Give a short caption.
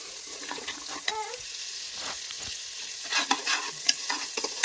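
Onion and whole-spice masala frying in oil, sizzling.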